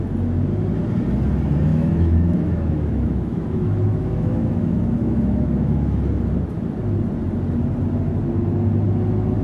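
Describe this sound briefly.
Hino Blue Ribbon city bus's diesel engine heard from inside the passenger cabin.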